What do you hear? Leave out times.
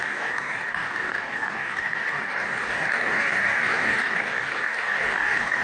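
Large concert audience applauding.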